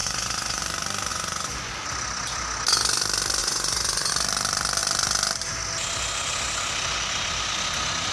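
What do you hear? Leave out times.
TOKU TPB-60 pneumatic breaker (air jackhammer) hammering rapidly and continuously as it breaks up concrete pavement.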